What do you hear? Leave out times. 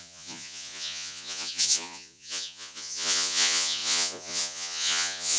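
Plastic snack packets and bags crinkling and rustling as a toddler grabs and pulls at them, in uneven spells with short pauses.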